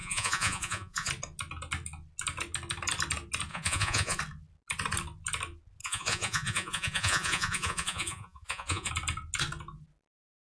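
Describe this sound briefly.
Computer keyboard typing: fast runs of keystrokes broken by short pauses.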